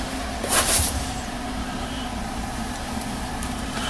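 Room tone with a faint steady low hum, and one short soft hiss just under a second in.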